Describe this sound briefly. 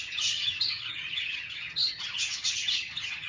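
Mixed aviary flock of budgerigars, cockatiels and zebra finches calling over one another in a dense, unbroken chatter of short, high chirps.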